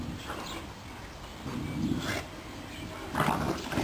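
Two dogs, a Dogue de Bordeaux and a boxer, play-fighting: a low, rough growl about two seconds in, then a loud, sudden burst of rough-play noise near the end as they grapple.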